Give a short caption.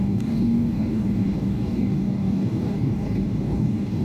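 Steady cabin noise inside a Boeing 737-500 on approach with flaps extended: the hum of its CFM56 turbofan engines mixed with rushing airflow, with a low tone that wavers gently in pitch.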